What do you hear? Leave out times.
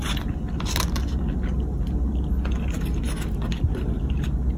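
A person chewing and biting pizza close to the microphone, with crunches from the crust.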